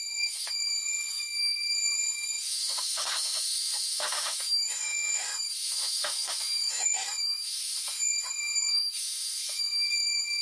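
Compact handheld trim router running at full speed with a steady high-pitched whine, its bit cutting along the edge of a pine frame with an uneven rasping chatter that comes and goes.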